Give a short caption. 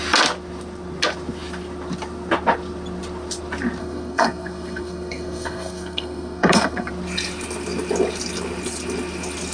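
Dishwasher running through its wash cycle.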